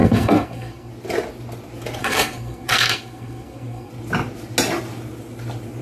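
Kitchen clatter: metal utensils and cookware clinking and knocking, about six sharp strikes spread over the few seconds, the loudest about half a second in and again around three seconds in, over a faint steady low hum.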